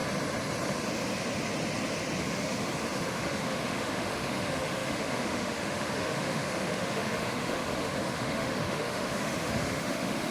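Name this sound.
weir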